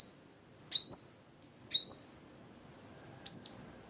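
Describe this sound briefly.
Sunbird singing.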